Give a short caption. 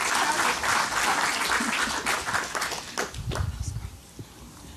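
Audience applauding in an auditorium.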